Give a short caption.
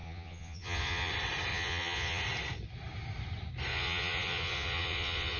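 A person blowing up an inflatable camp pillow by mouth.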